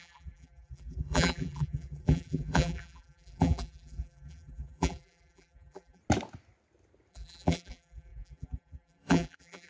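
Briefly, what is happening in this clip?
Firewood being chopped.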